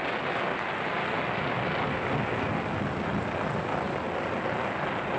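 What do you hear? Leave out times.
Heavy rain pouring onto a paved road, a loud, steady hiss.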